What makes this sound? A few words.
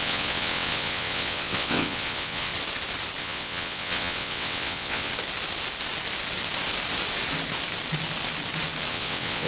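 frying vegetables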